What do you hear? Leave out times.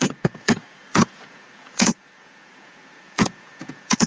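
Computer keyboard keys struck one at a time at a slow, uneven pace: about twenty sharp clicks, some in quick pairs, as commands are typed and entered.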